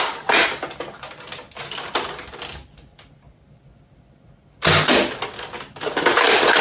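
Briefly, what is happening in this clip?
Plastic toy dart blaster being worked by hand: repeated bursts of rapid plastic clicking and rattling, each opening with a sharp snap, with short pauses between.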